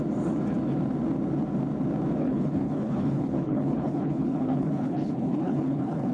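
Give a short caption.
Steady cabin noise inside a Boeing 757-300 airliner in flight above the clouds: the constant low rush of engines and airflow, unchanging throughout.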